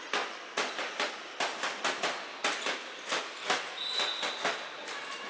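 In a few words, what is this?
knocking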